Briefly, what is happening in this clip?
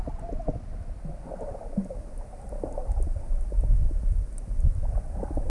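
Muffled rumbling and gurgling of water against a camera held underwater and moving through the water.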